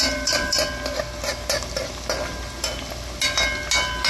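A metal spoon stirring and knocking against a small metal pot of potato, onion and garlic frying in oil. The strokes come in uneven clusters, mostly in the first second and again near the end, each ringing briefly, over a faint steady sizzle of the oil.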